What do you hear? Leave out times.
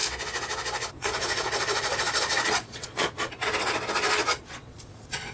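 A thin metal hand tool scraping and rubbing back and forth on a motorcycle's metal muffler, with short breaks between strokes.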